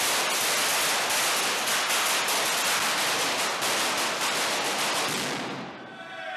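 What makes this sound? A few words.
firecrackers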